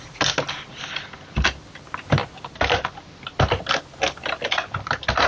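Typing on a computer keyboard: irregular keystroke clicks, a few a second with short pauses between runs.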